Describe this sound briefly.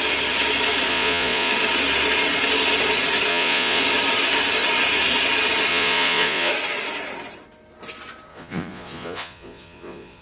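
Horizontal metal-cutting bandsaw running through steel bar stock.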